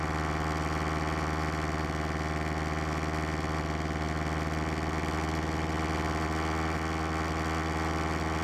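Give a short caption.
Piston engine and propeller of a light single-engine plane running steadily in flight, a constant low drone heard from inside the cabin.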